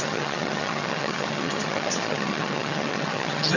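A few faint computer mouse clicks, each a quick press-and-release pair, over a low steady hiss of room tone.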